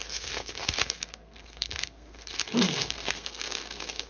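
Packaging crinkling and rustling irregularly as a diamond painting kit is unwrapped and handled.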